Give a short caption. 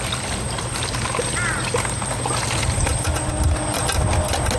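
Leftover cooking wastewater being poured through a homemade PET-bottle funnel, whose holed bottle caps strain out food scraps, into a plastic water bottle.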